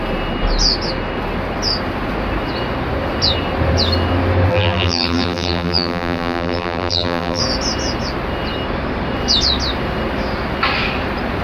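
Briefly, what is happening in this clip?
White-eyes calling with many short, high, downward chirps, scattered singly and in quick clusters, over a steady background hum of city traffic.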